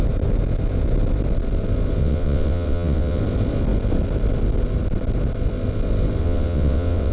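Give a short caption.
Honda NC750X parallel-twin engine running at a steady cruise, with wind and road noise from riding.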